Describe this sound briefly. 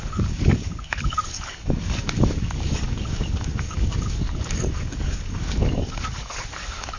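Khillar bull and its handlers walking through grass, with irregular soft steps and rustling over a steady low rumble.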